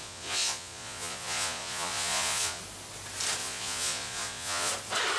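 Canvas tote and plastic shopping bags rustling and rubbing as a padded iPad travel sleeve is pulled out and handled, in uneven bursts: a short sharp rustle about half a second in and a longer, louder one near the end.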